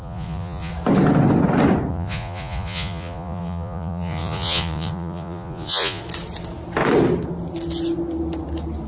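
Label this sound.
masking tape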